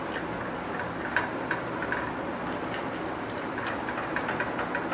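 Irregular light clicks and taps of a spoon and glass mixing bowl as flour is stirred into a butter and almond mixture, over a steady background hiss.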